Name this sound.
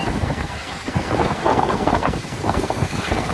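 wind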